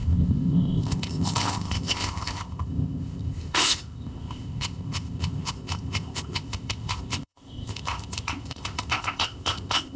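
Metal pestle pounding chopped onion, garlic and ginger in a metal mortar: repeated metallic knocks that come quicker near the end.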